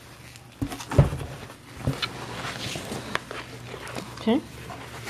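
Large plastic supply jugs being handled in a cardboard box: a heavy dull thud about a second in, a lighter knock a second later, then rustling and clicking of plastic and packing material.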